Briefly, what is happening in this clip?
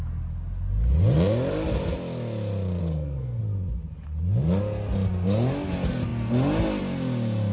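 BMW E46 330Ci's 3.0-litre straight-six idling through a newly fitted Scorpion rear silencer and being revved.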